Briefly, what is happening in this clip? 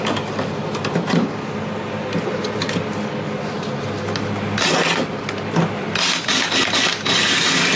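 Small cordless drill drilling out a hole in a car's firewall to take a rivet nut.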